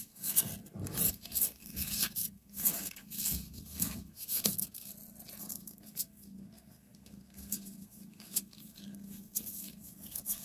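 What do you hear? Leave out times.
Irregular soft crackling and rustling close to the microphone as the mother cat and her newborn kittens shift and suckle against fur and cardboard.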